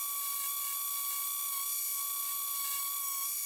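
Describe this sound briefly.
Electric random orbit sander running, a steady high-pitched whine, as it does the finish sanding on a walnut butter knife.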